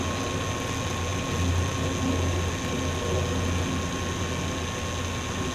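Camcorder's own mechanism noise: a steady, slightly wavering low hum with a thin high-pitched whine and hiss, and no distinct events.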